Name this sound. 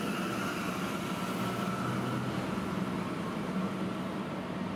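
tram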